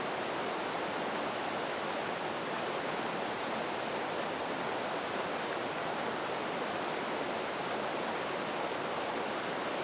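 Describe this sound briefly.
Fast creek rushing over boulders and small rapids: a loud, steady, even rush of white water.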